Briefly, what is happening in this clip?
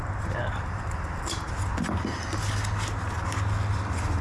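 Hands working plastic electrical connectors and wiring on a motorcycle.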